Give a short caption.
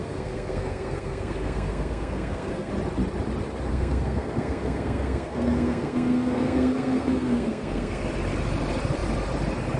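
Steady rumble of a Hong Kong double-decker tram heard from on board, mixed with the traffic of the street around it.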